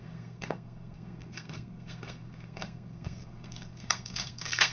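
Trading cards and a rigid plastic toploader being handled, with scattered light clicks and rustles. About four seconds in, the foil wrapper of a hockey card pack crinkles louder as it is picked up.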